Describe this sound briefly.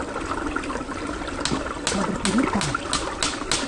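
Small forest stream trickling steadily over rocks.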